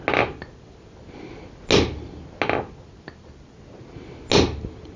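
Hand hammer striking a pointed punch held on a red-hot steel block on the anvil, stamping dimples into the hot steel: four sharp metallic blows, the heavier ones about two seconds in and near the end, each with a brief ring.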